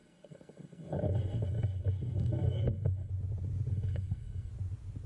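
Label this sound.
handling noise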